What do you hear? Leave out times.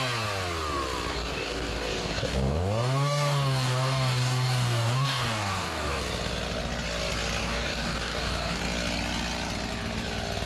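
Gas chainsaw cutting through oak branches. The engine revs to full throttle in several long bursts.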